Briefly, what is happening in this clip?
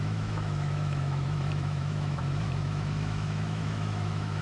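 Triumph Trident 660's inline three-cylinder engine running at low, fairly steady revs under way, its pitch shifting a few times with the throttle, with uneven low rumbling underneath.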